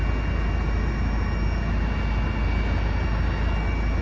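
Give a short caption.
Helicopter heard from inside the cabin in flight: a loud, steady drone of the turbine engine and rotor, with a low rumble under several steady whining tones.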